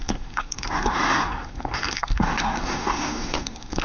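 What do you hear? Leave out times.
Close-up eating of rice and fried fish by hand: irregular chewing and crunching with mouth clicks.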